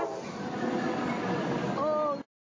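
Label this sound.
train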